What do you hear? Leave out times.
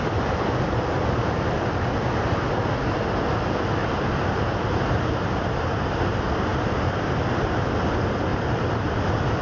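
Muddy high water pouring over a low concrete dam into whitewater, a steady rushing of water.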